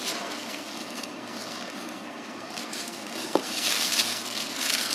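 Thin plastic food bag rustling and crinkling as gloved hands fold it around a fried bun, with a sharp click about three and a half seconds in, over a steady background hum.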